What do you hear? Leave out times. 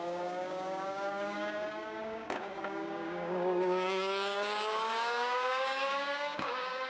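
Lamborghini Murciélago R-SV GT1 race car's V12 accelerating hard past and away.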